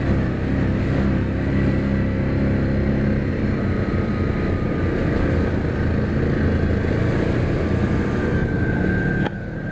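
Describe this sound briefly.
2019 Yamaha Grizzly 700 ATV's single-cylinder engine running steadily under way, with a higher whine over the engine note that wavers a little in pitch.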